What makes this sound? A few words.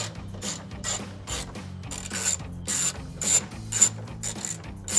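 ratchet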